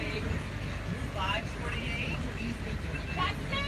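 Steady low rumble of a moving bus's engine and road noise inside the passenger cabin, with scattered passenger chatter.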